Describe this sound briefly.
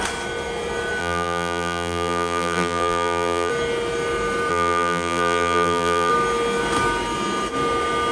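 Cordless stick vacuum cleaner running steadily: a whining motor over rushing air, as it is pushed across a tiled floor.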